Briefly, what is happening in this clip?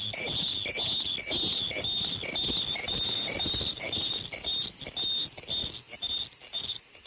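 Automatic KN95 mask-making machine running.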